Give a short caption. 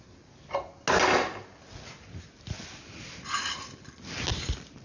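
Tableware clinking and scraping: a few separate knocks and clatters.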